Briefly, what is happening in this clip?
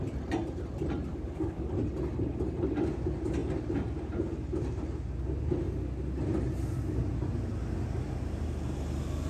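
Running noise of a moving road vehicle heard from on board: a steady low engine and tyre rumble.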